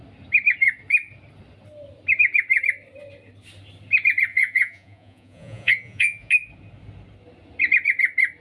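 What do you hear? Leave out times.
Female yellow-vented bulbul (trucukan) calling.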